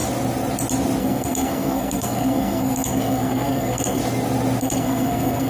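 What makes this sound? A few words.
mouse click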